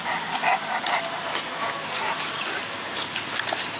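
Bullmastiffs at play, making short irregular dog vocal sounds, with a brief sharp high sound near the end.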